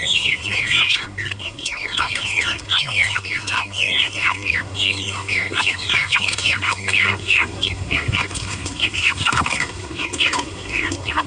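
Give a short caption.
A flock of caged chickens calling: many short, high calls overlapping without pause, over a steady low hum.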